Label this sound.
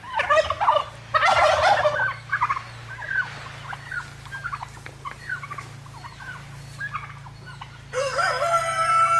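chicken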